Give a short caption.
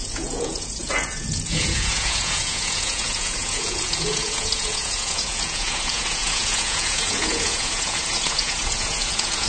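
Butter sizzling and crackling softly in a nonstick frying pan.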